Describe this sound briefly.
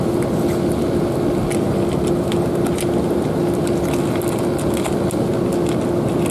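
Two cats crunching dry kibble from bowls: irregular sharp crunches and clicks. Under them runs a steady low hum.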